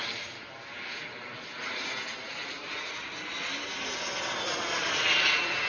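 MW44 model jet turbine of an Opus V-jet RC model flying overhead: a steady high whine over rushing air. It grows louder about five seconds in as the model passes closer, its pitch sliding slightly down.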